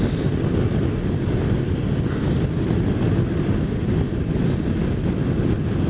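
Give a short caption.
Touring motorcycle cruising at a steady road speed: a constant low rush of engine, road and wind noise with wind buffeting the microphone, unchanging throughout.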